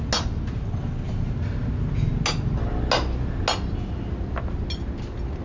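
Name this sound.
hammer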